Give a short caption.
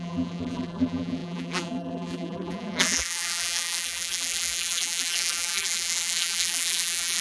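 A steady machine hum.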